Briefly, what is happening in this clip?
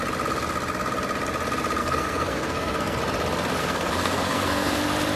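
Small fishing boat's engine running steadily.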